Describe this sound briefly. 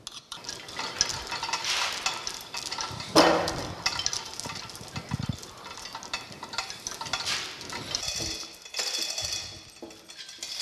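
Steel lifting chains and hooks of a gantry-crane hoist clinking and rattling while a heavy planer table hangs from them and is eased down onto the bed.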